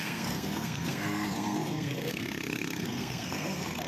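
Motocross dirt bike engines running as the bikes ride through a dirt corner, their pitch shifting with the throttle. A voice calls out over them about a second in.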